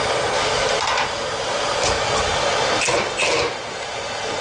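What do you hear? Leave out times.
Handheld propane torch hissing steadily as it heats a stuck bolt.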